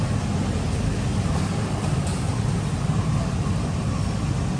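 Steady low rumbling noise with a hiss above it, typical of wind buffeting the microphone outdoors.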